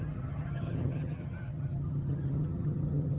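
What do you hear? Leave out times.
Sports car engines running as cars drive slowly past one after another.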